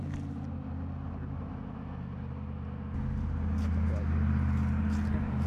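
A car engine running steadily. It starts abruptly under half a second in and gets louder about two and a half seconds in.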